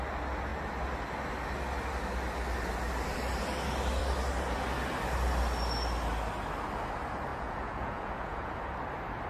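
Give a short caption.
Steady city road traffic: a continuous wash of tyre and engine noise.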